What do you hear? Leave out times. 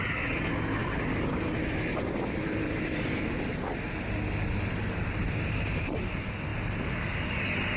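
Motorcycle and car traffic going by on a road.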